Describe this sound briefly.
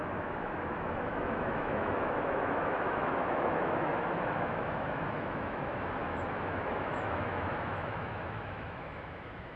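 Airbus A321's twin jet engines on the landing rollout along a wet runway.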